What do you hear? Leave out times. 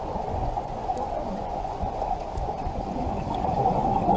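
Scuba regulator breathing heard underwater: a steady muffled water noise.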